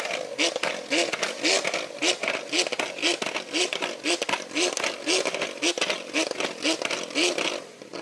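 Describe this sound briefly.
Lamborghini Aventador SV's V12 engine through a catless Fi Exhaust system. The engine note drops as the car slows.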